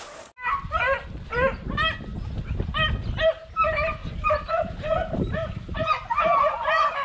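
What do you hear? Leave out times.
A pack of rabbit beagles baying steadily in chorus, the many overlapping short calls of hounds running a rabbit's trail.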